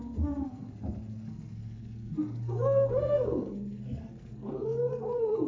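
Brief talk, then a voice making two long high calls that each rise and fall in pitch, about two and a half and four and a half seconds in, over a low steady hum.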